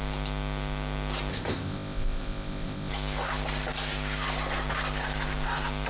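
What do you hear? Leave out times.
Pages of a printed comic book turned by hand.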